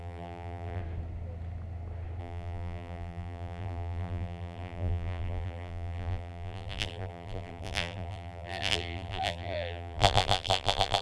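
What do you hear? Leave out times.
An airsoft rifle firing.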